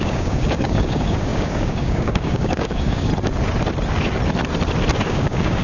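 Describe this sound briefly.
Heavy wind buffeting a camera microphone on a moving motorcycle, over the steady running of a TVS Apache RTR 180 single-cylinder engine.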